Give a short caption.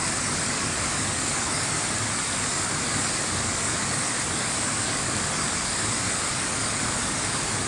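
Mountain stream cascading over boulders in small waterfalls: a steady, even rush of water.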